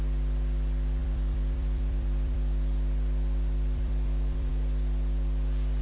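Steady low electrical mains hum with a few higher overtones, unchanging throughout; no other sound stands out.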